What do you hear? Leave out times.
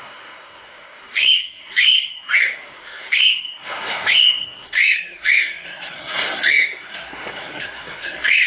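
Cockatiels calling over and over.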